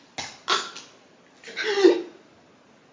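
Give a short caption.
A woman making about six short gagging noises of disgust, each falling in pitch. The first three are the loudest.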